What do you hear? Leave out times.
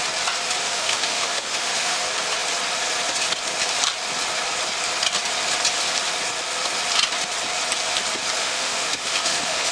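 Paving-block pan mixer running, its paddle arms scraping and churning through damp sand-and-cement mix with a steady hiss and many small clicks over a constant hum from the drive.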